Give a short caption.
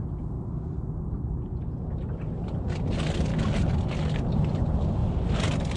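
Steady low rumble of wind on the microphone on an open boat.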